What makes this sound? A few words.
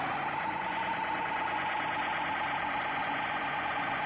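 car engine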